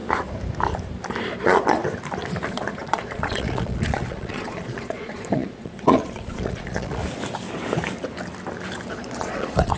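Rottweiler chewing and biting, with scattered small mouth clicks and a couple of sharper knocks.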